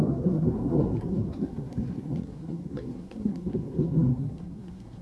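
Rolling thunder rumbling low and deep, loudest at first, swelling again about three and a half seconds in and then dying away, with scattered raindrop ticks over it.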